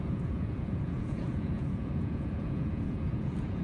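Steady cabin noise inside an Airbus A320 climbing out after takeoff: the engines and rushing air blend into an even, deep rumble.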